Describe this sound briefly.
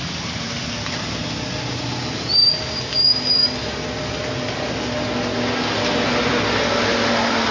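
Steady rumble of street traffic.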